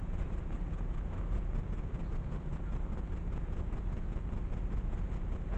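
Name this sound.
room tone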